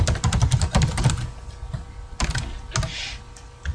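Typing on a computer keyboard: a quick run of keystrokes, a short pause, then a few more keystrokes.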